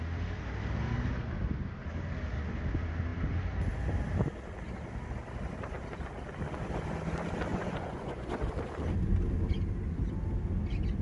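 Safari Land Cruiser driving: steady engine and road rumble with wind buffeting the microphone and a few knocks from the vehicle.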